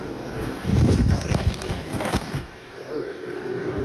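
An inflatable's YF-125 blower fan running steadily, with loud irregular gusts of air buffeting the microphone for about a second and a half in the middle as the camera moves against the inflating nylon fabric.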